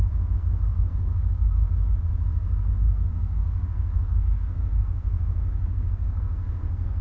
La Creu del Grau, València, Valencia, Spain - train coming out of the tunnel
a deep bass drone is audible long time before the train comes out of the tunnel
recorded with olympus ls-14
March 2016